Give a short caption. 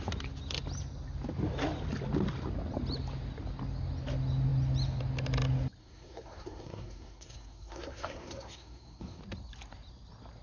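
Haswing 1 hp electric outboard motor running with a steady low hum, with a few sharp knocks over it.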